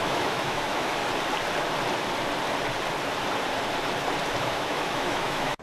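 Shallow rocky creek rushing over stones: a steady, even rush of water that cuts off suddenly near the end, leaving only a faint hush.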